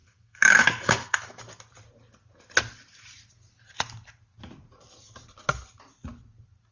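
Cardboard packaging being handled by hand: a quick burst of scraping and rustling about half a second in, then a few scattered light taps and rustles.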